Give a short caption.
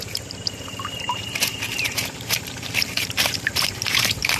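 Water splashing and dripping as a mesh keep net holding fish is handled and lifted in shallow water.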